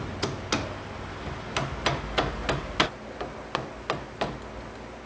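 Rubber mallet tapping on the end of a golf cart's front leaf spring to slide it onto its mount and line up the bolt hole: a series of sharp taps, two to three a second, with a pause about a second in.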